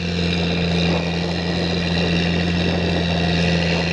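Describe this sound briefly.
Challenger MT765B rubber-tracked tractor's diesel engine running steadily under load while pulling a seven-furrow Gregoire Besson plough through the ground: a constant low drone.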